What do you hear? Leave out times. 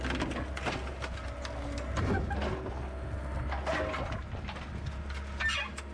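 Excavator's diesel engine running steadily under load while its bucket tears, crushes and bends the rusted sheet metal and body of a pickup truck. Repeated cracking, creaking and crunching of metal gives way at irregular moments all through.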